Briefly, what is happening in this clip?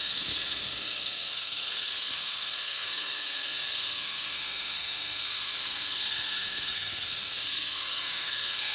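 A few short scraping strokes of a file along the edge of a thin steel saw-blade knife blank.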